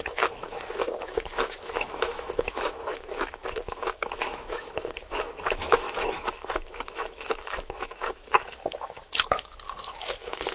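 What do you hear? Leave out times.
Close-miked crunching and chewing of crispy battered fried chicken: a dense run of crackly bites and chews.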